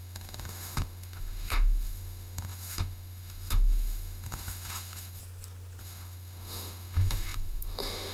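Tarot cards being handled and shuffled: about five sharp snaps or taps spread through, with soft rustling of the deck near the end, over a steady low hum.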